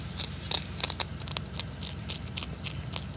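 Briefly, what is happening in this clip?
European hedgehog chewing dry cat-food kibble.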